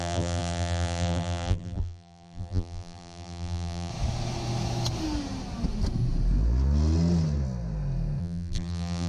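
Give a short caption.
Vacuum plate seeder running.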